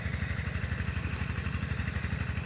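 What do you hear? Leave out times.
A small engine running steadily at an even speed.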